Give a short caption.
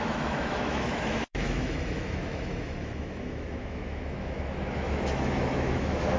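Road traffic noise from passing cars, in short edited clips.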